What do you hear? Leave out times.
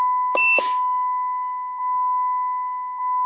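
Car's dashboard warning chime.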